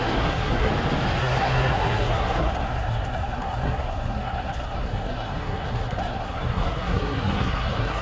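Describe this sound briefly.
A bus driving along the road, its running and tyre noise under heavy wind rumble on the microphone.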